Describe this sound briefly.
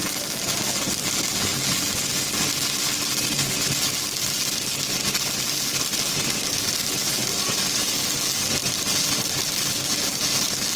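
Continuous crackling hiss of a six-axis welding robot's MIG arc laying a weld, steady throughout, over a faint steady hum.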